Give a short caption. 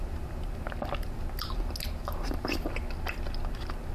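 Close-miked eating of chilled grape fruit jelly: soft wet chewing with irregular small mouth clicks and smacks.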